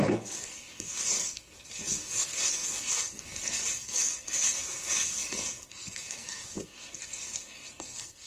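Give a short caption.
Wooden spoon stirring and scraping flour and water into a stiff, shaggy bread dough in a stainless steel mixing bowl: quick, rhythmic scraping strokes.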